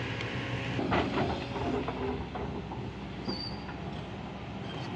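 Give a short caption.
Kobelco SK200 hydraulic excavator working, its diesel engine running steadily under load. Repeated metallic clanks and squeals come from the steel crawler tracks and working gear.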